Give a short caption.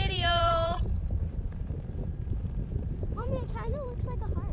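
Steady low wind rumble on the microphone of a camera riding a parasail tow bar in flight. Short bursts of high voices cut in over it.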